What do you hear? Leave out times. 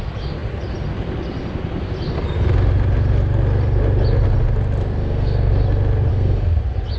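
Motorbike engine running at low speed with road and wind noise as it pulls into a parking spot.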